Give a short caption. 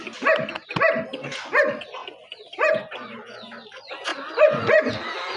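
Puppies yapping in short, high-pitched barks, repeated in runs of several with brief pauses between runs.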